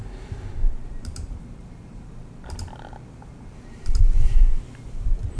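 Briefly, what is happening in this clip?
Typing on a computer keyboard with mouse clicks: scattered keystrokes and clicks, with dull low thumps.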